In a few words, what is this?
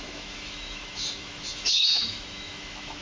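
marmoset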